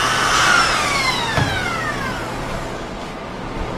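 Makita 18V cordless compact router's motor whining at speed, then winding down in pitch over about two seconds as it coasts to a stop: the battery has gone dead.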